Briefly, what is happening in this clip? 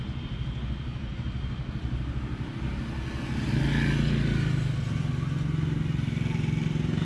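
Road traffic heard from inside a car: a steady low rumble.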